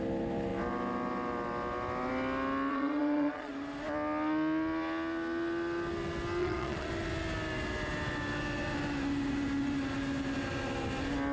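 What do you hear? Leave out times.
2022 BMW S1000RR's 999 cc inline-four engine at track speed, its pitch climbing with throttle and dropping at each gear change, over steady wind rush on the microphone.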